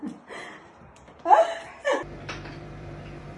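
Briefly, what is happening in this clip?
A person laughing in two short bouts.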